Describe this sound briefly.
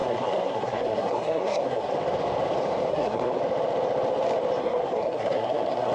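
Steady city-street background hum of distant traffic.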